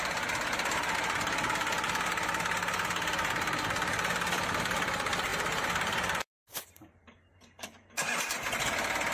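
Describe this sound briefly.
A tractor engine sound laid over toy tractors that cannot make it.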